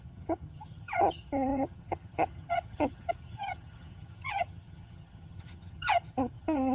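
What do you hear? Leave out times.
Miniature Schnauzer puppy whimpering: a run of short, high whines that slide down in pitch.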